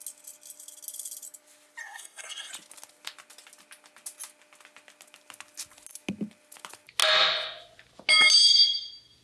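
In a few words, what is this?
impact wrench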